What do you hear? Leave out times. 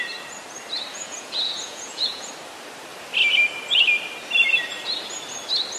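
Songbirds chirping.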